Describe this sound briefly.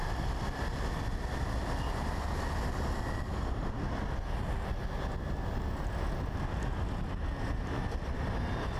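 Motorcycle riding through dense night traffic, heard from the bike: a steady rumble of engine and road noise with other vehicles around, and a faint engine note that slowly rises and falls in pitch.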